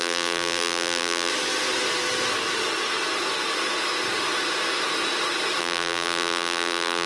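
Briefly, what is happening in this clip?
Electric countertop jug blender running steadily at speed, mixing a thick fruit-and-vegetable smoothie.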